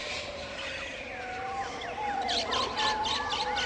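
Jungle ambience of many bird calls, chirps and whistles that rise and fall in pitch. The calls grow busier about halfway through, with rapid chattering calls joining in.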